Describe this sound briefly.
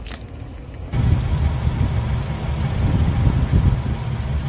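Car engine running at low speed while a tyre rolls over objects, crushing them with repeated sharp cracks and crunches.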